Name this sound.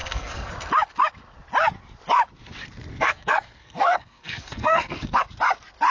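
dog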